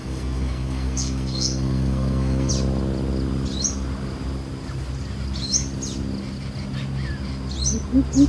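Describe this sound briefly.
Coucal giving its deep hooting call.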